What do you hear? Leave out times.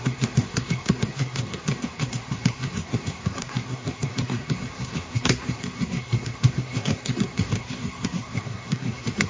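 Waxed fly-tying thread being wound by hand around a hook shank in a vise.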